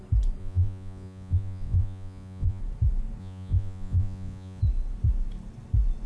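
Slow heartbeat sound, a low double thump (lub-dub) repeating evenly about once a second over a steady low hum.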